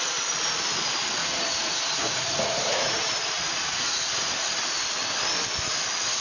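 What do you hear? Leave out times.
Stick-welding arc from a 2 mm E6013 electrode burning steadily along the weld, giving a continuous sizzling hiss and crackle.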